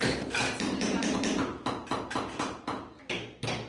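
Several hammers striking metal leather stamps, punching patterns into leather laid on wooden boards: rapid, irregular overlapping taps, several a second, thinning out near the end.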